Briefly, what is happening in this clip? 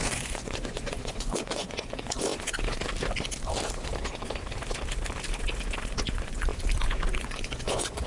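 Close-miked eating: a woman chewing a handful of fried rice and gravy-soaked food, with wet mouth smacks and irregular clicks.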